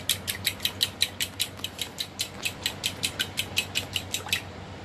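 Metal fork beating eggs and water in a bowl, clicking against the bowl about six or seven times a second in an even rhythm, stopping shortly before the end.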